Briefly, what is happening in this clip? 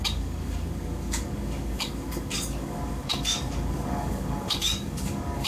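Bengalese finch giving short, sharp call notes, about twenty scattered irregularly, over a low steady hum.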